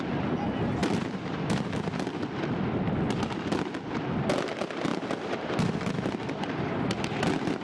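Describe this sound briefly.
Mascletà firecrackers going off as a dense, continuous barrage of bangs in very rapid succession.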